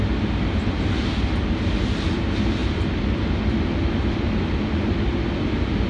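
Kinkisharyo P3010 light rail vehicle running between stations, heard from inside the car: a steady low rumble of wheels on rail with hiss over it. The hiss rises briefly between about one and three seconds in.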